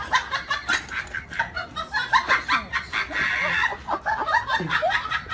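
Tabby cat vocalising with its mouth open in a rapid string of short calls, several a second.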